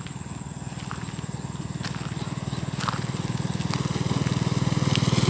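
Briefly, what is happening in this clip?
Two motor vehicles pass one after the other, unseen. Each engine hum swells as it approaches and fades as it moves away.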